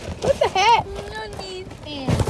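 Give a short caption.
Thin plastic bag crinkling as it is handled close to the microphone.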